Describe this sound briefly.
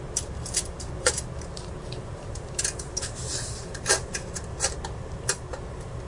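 Irregular light clicks and taps of a PCIe network card and the server's metal riser cage knocking together as the card is worked into its slot, a few sharper clicks among them, over a steady low hum.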